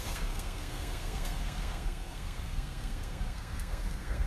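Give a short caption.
Boeing 777F take-off roll heard from the flight deck: twin GE90 engines at take-off thrust and the wheels on the runway give a heavy, steady low rumble, with a faint steady whine over it.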